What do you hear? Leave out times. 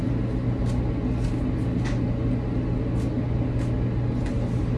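A steady low hum fills the room.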